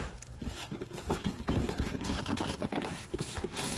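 Cardboard shipping box being pulled open by hand: irregular scraping and rustling of the cardboard flaps with scattered knocks, the loudest about one and a half seconds in.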